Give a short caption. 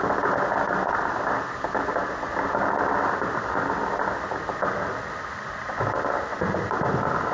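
Motor-driven Lego rubber-band minigun firing in rapid succession. A dense crackling clatter of rubber bands snapping free and small wooden blocks toppling onto a tabletop swells and eases in several bursts.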